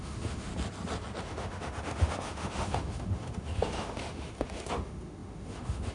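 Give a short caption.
Kitchen knife cutting segments out of a peeled pink grapefruit on a wooden cutting board: faint, repeated slicing and scraping strokes of the blade through the fruit's membranes, in several bouts with short pauses.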